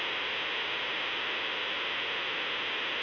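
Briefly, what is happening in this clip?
Steady, even hiss like static, with no engine note, clanks or other distinct sounds.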